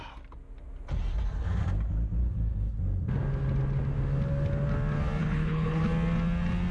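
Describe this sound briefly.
Rotary engine in a rotary-swapped Toyota pickup accelerating hard, its exhaust pitch rising through the gears.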